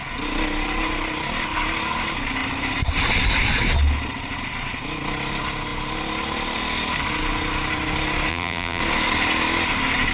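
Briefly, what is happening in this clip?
Enduro motorcycle engine running steadily while riding a gravel track, with wind noise on the microphone.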